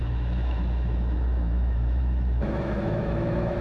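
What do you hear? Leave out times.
Stand-up jet ski engine running steadily, with water wash around the hull.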